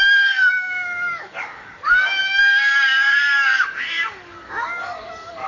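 Angry cat yowling: three long, drawn-out wails, each held at a steady pitch, the last one starting lower and rising near the end.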